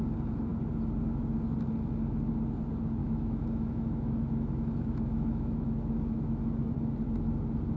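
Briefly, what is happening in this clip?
Case IH STX 375 four-wheel-drive tractor's diesel engine running steadily under load while pulling a tillage disc, a constant low hum that neither rises nor falls.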